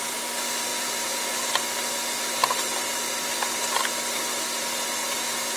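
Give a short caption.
Steady faint hiss and hum.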